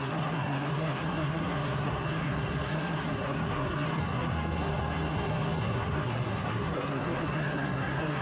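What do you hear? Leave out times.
Emergency vehicle siren wailing, slowly rising and falling in pitch.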